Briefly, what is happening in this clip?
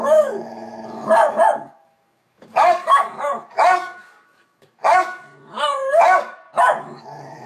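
Two miniature schnauzers barking in rapid runs of short, high barks with brief pauses between runs, plus a couple of longer drawn-out vocal sounds in between.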